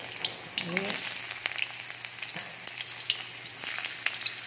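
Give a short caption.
Chopped garlic and ginger sizzling in hot oil in a wok while being sautéed, stirred with a metal spatula.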